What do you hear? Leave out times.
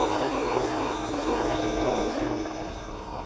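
String trimmer running steadily, cutting grass along the edge of a concrete path.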